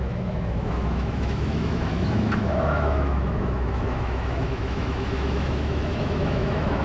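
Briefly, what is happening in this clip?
Pickup truck engine running with a steady low rumble while cruising slowly on sand.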